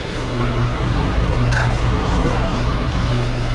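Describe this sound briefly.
Spoons and forks clinking against plates and bowls during a meal, in scattered clicks over a steady low background hum.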